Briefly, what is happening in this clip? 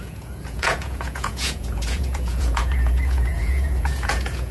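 Sharp clicks and knocks of a plastic wall switch assembly and its surface-mounted box being handled and fitted.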